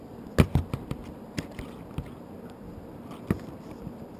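Hands handling and adjusting a small camera close to its microphone: a string of irregular knocks and clicks, the loudest a cluster about half a second in and a single knock at about three and a half seconds.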